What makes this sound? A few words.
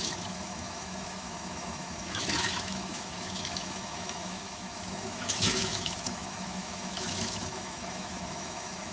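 water tap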